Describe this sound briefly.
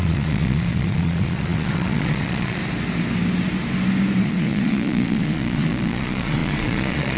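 Diesel engine of a loaded fuel tanker truck labouring up a steep hill at low speed, mixed with other passing road traffic.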